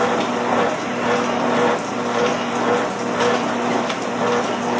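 Used treadmill running: a steady motor hum with an even pulse, under the belt's noise and the regular footfalls of someone walking on it.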